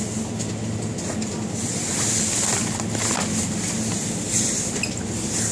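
Supermarket background: a steady electrical hum under a general noise haze, with a few sharp clicks and knocks, the loudest about three and a half seconds in, as fireworks boxes are handled in a wire shopping cart.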